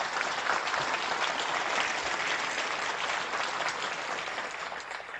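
Audience applauding, a dense steady patter of clapping that dies away near the end.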